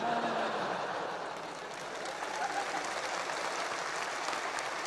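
Audience applauding and laughing after a joke: a steady wash of clapping with laughter over it.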